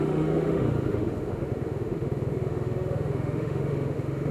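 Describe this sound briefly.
Motorcycle engine running while under way.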